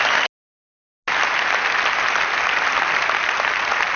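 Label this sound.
applause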